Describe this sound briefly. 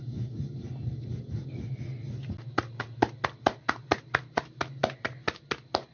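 Wooden rolling pin rolling out paratha dough: a steady low rub as it goes back and forth.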